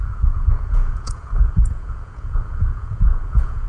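Soft, irregular low thumps over a faint steady hum, with a couple of faint ticks about a second in.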